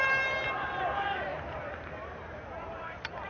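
A single steady horn blast, lasting about two seconds and fading out.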